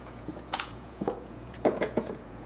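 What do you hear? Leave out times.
Kitchen clatter.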